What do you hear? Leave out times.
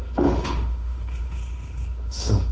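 Domestic cat purring steadily with a very low, deep purr.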